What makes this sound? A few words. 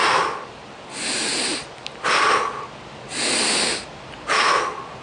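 breathing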